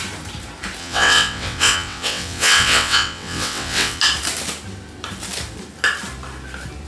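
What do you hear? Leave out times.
Metal kitchen scissors clinking and clattering against a small ceramic bowl as they are handled, a string of irregular sharp clinks.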